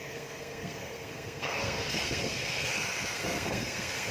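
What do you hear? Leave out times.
Metal being hammered in a bus body shop.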